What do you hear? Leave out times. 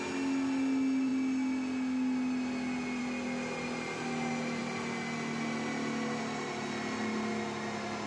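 Nissan R35 GT-R's twin-turbo 3.8-litre V6 on a chassis dyno, sounding through a full titanium HKS Superior Spec-R cat-back exhaust. Its pitch falls slowly and steadily as engine and rollers run down.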